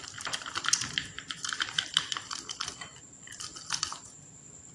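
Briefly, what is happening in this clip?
Dark chocolate chunks rattling out of a plastic measuring cup and dropping into soft cookie dough in a bowl.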